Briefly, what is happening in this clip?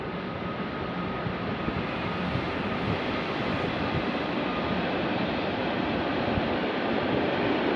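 Freight train of car-carrier wagons loaded with vans rolling through the station: a steady rolling noise that grows gradually louder.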